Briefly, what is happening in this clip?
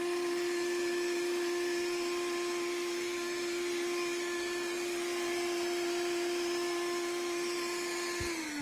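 Tower cordless handheld vacuum cleaner switched on, its motor spinning up to a steady whine and running while it cleans the edge of a carpeted stair.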